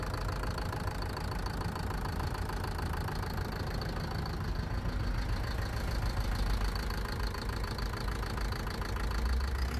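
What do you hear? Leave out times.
2004 Mercedes MBE 904 4.3-litre four-cylinder diesel engine running.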